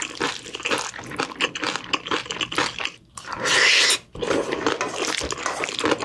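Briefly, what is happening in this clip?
A wooden spoon mixing sticky rice and vegetables in a stainless steel bowl: quick, wet clicking and scraping.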